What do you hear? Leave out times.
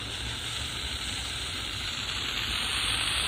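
Atlanfa portable radio's speaker giving medium-wave AM static: an even hiss with a faint low hum, slowly growing louder, with no station audible.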